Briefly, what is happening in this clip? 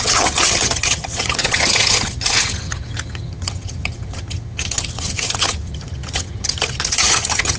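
Foil wrappers of trading-card packs crinkling in irregular bursts as they are handled and opened by hand, over a steady low hum.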